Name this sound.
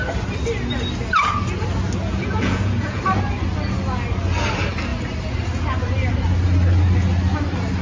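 dog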